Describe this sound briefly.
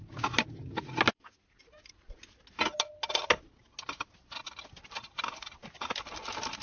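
Metal parts clinking and clicking as lawn mower blades, bolts and nuts are handled and fastened onto a steel blade disc, with several bursts of rapid, even ticking as the nuts are tightened.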